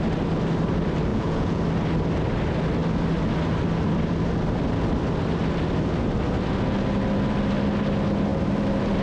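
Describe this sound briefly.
Supercharged 1630 cc engine of a 2016 Sea-Doo RXP 300 personal watercraft running hard at speed, its steady drone holding nearly level with small rises and dips, over the rush of water against the hull.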